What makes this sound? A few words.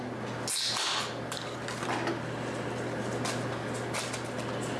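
paper wrapper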